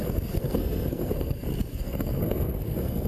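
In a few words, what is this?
wind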